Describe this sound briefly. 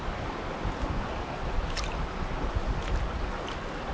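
Shallow stream running and splashing around hiking boots standing and stepping in the water, with scattered sharp little splash clicks.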